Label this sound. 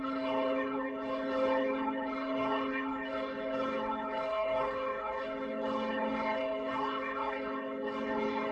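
church bell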